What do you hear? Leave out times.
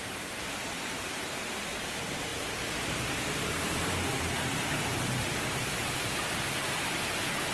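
Steady rushing background noise inside a greenhouse conservatory.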